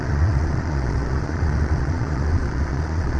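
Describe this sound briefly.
Steady in-flight cockpit noise of a Cessna Citation CJ3 business jet: a constant low rumble with hiss from the airflow and the turbofan engines, unchanging throughout.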